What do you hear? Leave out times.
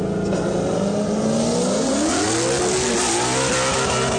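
Two race cars, a red Ford Mustang and a yellow sports car, launch side by side.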